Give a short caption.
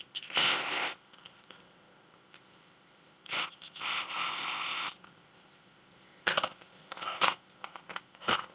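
Two hissing bursts of aerosol cleaner sprayed through a straw into a small-engine carburetor.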